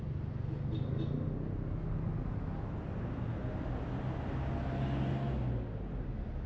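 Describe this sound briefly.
Street traffic.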